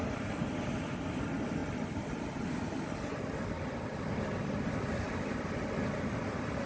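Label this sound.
rushing water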